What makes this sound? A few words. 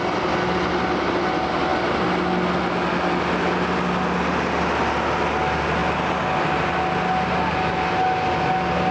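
train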